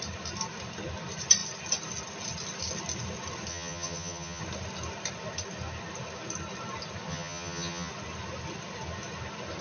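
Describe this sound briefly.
Diced vegetables frying in oil in a nonstick pan.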